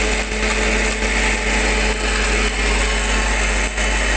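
High-powered blender with a six-blade jar running steadily at full speed, grinding whole dried turmeric into powder.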